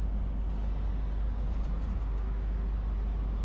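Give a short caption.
Scania S460 truck cruising at steady speed, heard from inside the cab: the 13-litre straight-six diesel running evenly with a deep steady rumble, road and tyre noise, and a faint constant hum.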